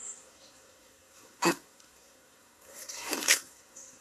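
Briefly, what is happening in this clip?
Rubber-soled high-top sneakers knocking and scuffing on the wooden planks of a leaf-strewn footbridge: a handful of separate knocks and short scrapes.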